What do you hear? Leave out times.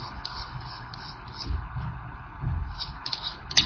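Small knife scraping dry, crumbly starch mixture packed in a plastic mould, a quick run of gritty scratches.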